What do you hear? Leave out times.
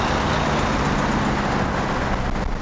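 City street traffic: a steady wash of road noise from passing vehicles.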